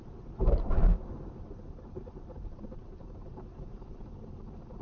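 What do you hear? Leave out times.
Steady road and drive noise inside a Toyota Vellfire's cabin in slow city traffic, broken by several short loud thumps.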